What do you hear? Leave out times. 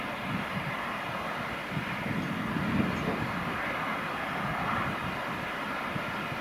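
LMS Princess Coronation Class Pacific steam locomotive 46233 Duchess of Sutherland approaching under steam.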